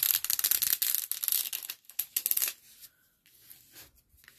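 Plastic scraper rubbed firmly over a diamond-painting canvas's clear plastic cover film, a rasping, crinkling scrape that stops about two and a half seconds in, leaving a few faint rustles. The canvas is being smoothed out to flatten it after being rolled.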